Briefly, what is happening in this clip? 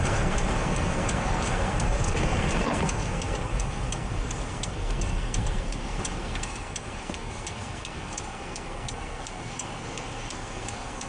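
Car interior while driving on wet streets in the rain: engine and tyre noise, with irregular sharp taps of raindrops on the windshield and roof.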